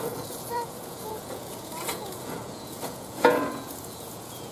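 Cast-iron cookware on a grill grate: faint light clicks over a steady low hiss, then one loud ringing metal clank about three and a half seconds in, as metal knocks against the cast iron.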